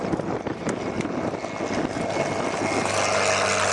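Supermarine Spitfire's V12 piston engine throttled back on the landing approach. A low, steady drone grows louder from about three seconds in as the aircraft passes close, with wind buffeting the microphone.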